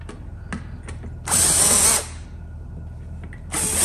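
Cordless electric screwdriver run in two short bursts, about two seconds apart, backing screws out of a pinball drop-target bank, with a few light clicks of parts being handled between them.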